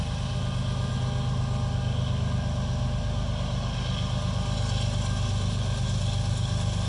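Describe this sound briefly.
Union Pacific diesel locomotive engines running at a steady, constant throttle with a deep low hum, as a freight train moves along the main line.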